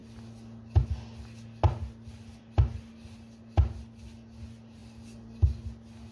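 Wooden rolling pin rolling bread dough out on a round metal pan, rubbing back and forth with a sharp knock on five of the strokes, about one a second with a longer gap before the last.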